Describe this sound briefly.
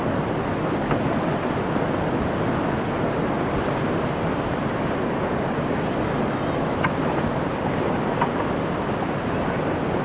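Steady rush of white water pouring over a river rapid, close to the microphone, with a few faint ticks.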